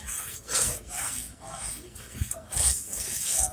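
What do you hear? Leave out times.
A brush scrubbing a granite countertop and backsplash in short, uneven strokes.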